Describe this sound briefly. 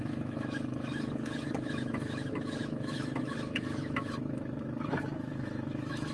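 A boat's engine running at a steady pitch, with a few short faint clicks scattered on top.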